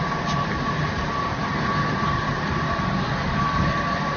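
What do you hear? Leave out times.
Steady city-street background noise: a low rumble with a constant high-pitched hum running through it.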